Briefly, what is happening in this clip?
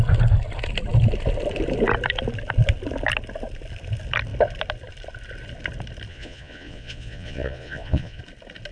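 Muffled underwater sound picked up by a submerged camera on a breath-hold dive: heavy low water rush and sloshing as the diver goes under, a quieter stretch with scattered sharp clicks and crackles.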